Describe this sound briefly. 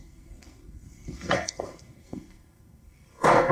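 Handling noises of a circular saw and a homemade MDF-and-aluminium saw track being set up: scattered knocks, clicks and scrapes of metal and wood.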